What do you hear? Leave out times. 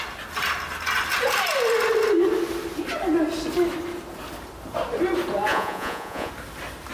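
A woman's voice giving high, excited calls.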